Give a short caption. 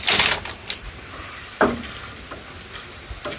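Scattered light clicks and knocks over a quiet background.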